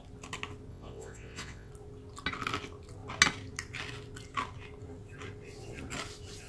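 Close-up eating sounds: scattered crisp clicks and short crunches from chewing, the loudest a sharp click about three seconds in. At the start a wooden corn dog stick is held between the teeth.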